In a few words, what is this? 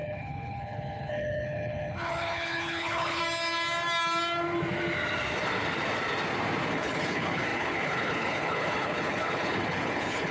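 train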